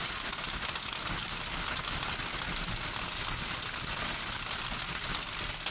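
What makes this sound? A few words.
hail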